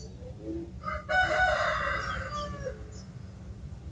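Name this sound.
rooster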